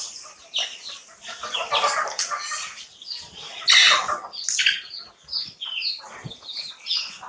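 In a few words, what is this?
chicken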